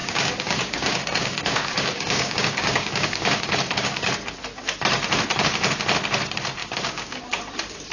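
Boxers sparring in a ring: a busy, irregular run of quick taps and thuds from feet shuffling on the canvas and gloves landing.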